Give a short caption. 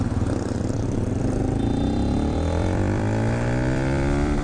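TVS Apache RTR 200 4V's single-cylinder engine pulling away under acceleration.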